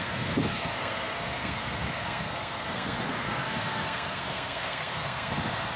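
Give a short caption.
Airbus A319 jet airliner's engines at takeoff thrust during the takeoff roll and climb-out.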